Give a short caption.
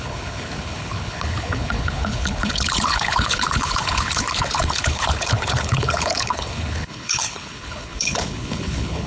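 A spoon clinking against ceramic and metal dishes in a series of sharp clicks.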